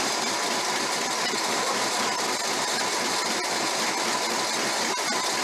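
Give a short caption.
Pontiac Firebird's carbureted engine running steadily at an even speed, running pretty good.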